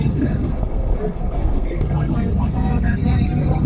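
Excited, high-pitched shouting voices over the steady low rumble of a fishing boat's engine.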